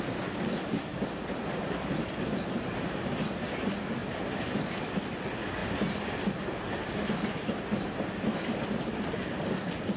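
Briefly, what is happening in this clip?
A long rake of covered car-carrier freight wagons rolling past close by at speed: a steady, loud rumble of wheels on the rails with a rapid run of clicks as the wheels cross rail joints.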